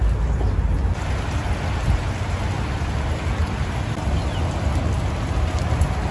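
Steady rain falling on garden leaves and soil, a continuous hiss with a low rumble underneath. The hiss of the rain grows brighter about half a second in.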